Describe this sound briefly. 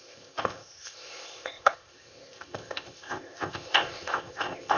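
Locking pliers and a hex bolt clicking and knocking against the metal of a Thermador gas burner as the brass venturi nut is worked loose.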